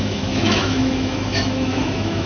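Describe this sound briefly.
Water boiling in a clay pot over a gas burner.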